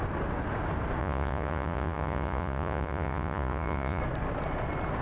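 Steady street-traffic noise from riding in a stream of motorbikes: engines and road and wind noise, mostly a low drone, with a few faint short high tones.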